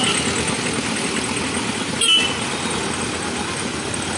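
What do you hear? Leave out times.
Mixed road traffic, small trucks and motorcycles, rumbling steadily as it crosses the tracks.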